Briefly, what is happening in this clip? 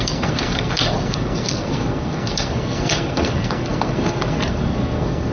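Paper cards being sorted and laid down by several people.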